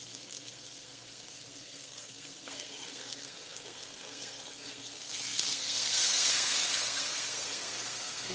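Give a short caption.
Pork sausage patties sizzling steadily in a frying pan.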